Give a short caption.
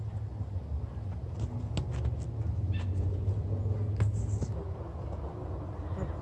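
A soccer ball is kicked and passed on grass: several sharp, separate knocks spread through the drill, over a steady low rumble.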